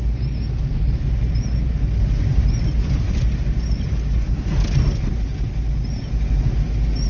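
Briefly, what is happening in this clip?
Inside a car driving slowly on a muddy dirt road in the rain: a steady low rumble from the engine and tyres, with a few knocks as the car jolts over the rough road.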